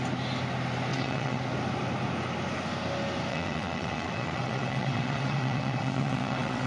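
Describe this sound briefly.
Diesel engines of a Hitachi Zaxis 520 hydraulic excavator and a Komatsu HM400 articulated dump truck running steadily as the excavator loads the truck.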